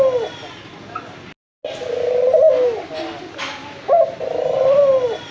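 White doves cooing in their cage: soft rolling coos in repeated phrases. The sound cuts out completely for a moment about one and a half seconds in.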